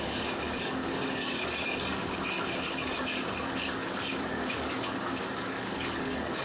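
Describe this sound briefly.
Distek VIP 4400 dissolution vessel washer running a wash cycle: its nozzle sprays water around the inside of a glass dissolution vessel with a steady rushing sound over a low, even pump hum.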